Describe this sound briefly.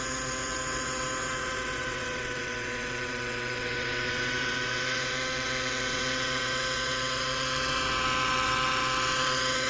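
Kyosho Concept 30 SR-X radio-controlled helicopter's two-stroke glow engine and rotor running at a steady pitch as it hovers and flies low. The loudness swells and eases a little as the helicopter moves about.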